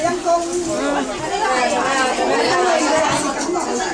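Several people chatting at once, their voices overlapping.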